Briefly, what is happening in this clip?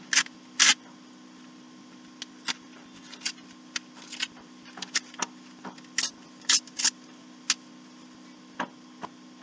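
Paper and tool handling: a few short rustling bursts from a crumpled magazine page, with many scattered light clicks, over a faint steady hum.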